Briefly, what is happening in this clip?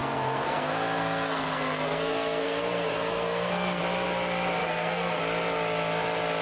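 Engine of a modified two-wheel-drive Chevy pulling truck running flat out as it drags a weight-transfer sled.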